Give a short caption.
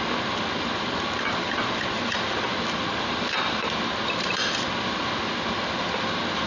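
Knife and fork cutting through a crusty stuffed garlic bread on a ceramic plate: scattered clusters of sharp clicks and scrapes as the metal meets the plate, over steady background noise.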